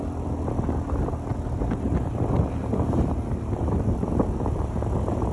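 Motorcycle riding along at road speed, its engine running under heavy wind buffeting on the microphone.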